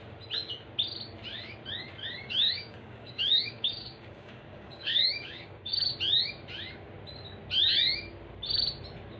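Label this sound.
canary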